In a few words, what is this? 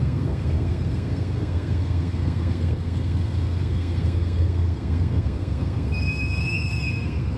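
diesel locomotive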